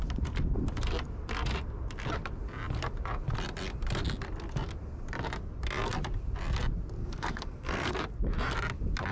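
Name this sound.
footsteps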